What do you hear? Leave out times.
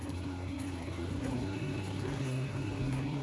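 Honda XR150L's single-cylinder four-stroke engine running as the bike is ridden over a dirt road, with road noise.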